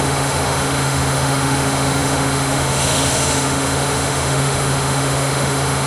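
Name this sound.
crane engine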